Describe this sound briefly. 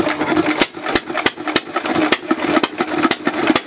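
Empire hit-and-miss gas engine running fast, at about 500 rpm, well above the slow speed it is built for. It chugs steadily.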